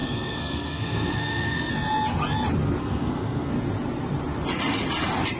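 Electric stacker's motor and hydraulic pump running with a steady whine, which cuts off about halfway through with a short falling squeak. A few sharp metallic clicks and squeaks follow near the end.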